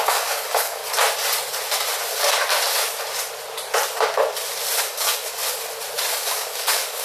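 Bubble wrap and cardboard packaging rustling and crinkling as a car spoiler is pulled out of its box and unwrapped, a run of irregular sharp crackles.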